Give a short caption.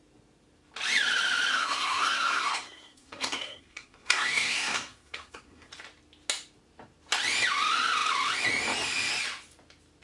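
Festool TI 15 cordless drill running in repeated trigger bursts.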